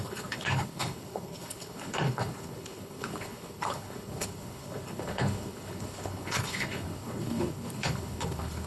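Metal spoon stirring vegetables in a pot of broth, clinking against the metal pot every second or two, with two sharp knocks close together near the end.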